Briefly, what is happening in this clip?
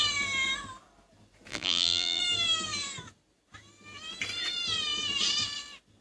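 Recorded cat meows played from a laptop's speakers.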